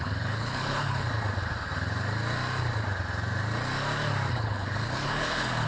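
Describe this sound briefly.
Honda CBR500R's 471cc liquid-cooled parallel-twin engine revved again and again while standing.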